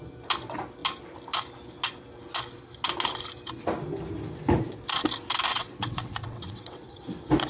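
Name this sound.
knocks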